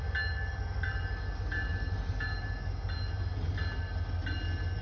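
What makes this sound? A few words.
freight train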